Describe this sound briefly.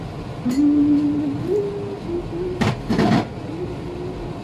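Metal kitchenware clinking.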